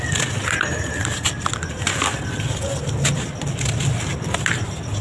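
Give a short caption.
Dry sand-cement lumps crushed and crumbled by hand into loose powder: irregular crisp crunching and crackling, with sharp cracks as pieces break.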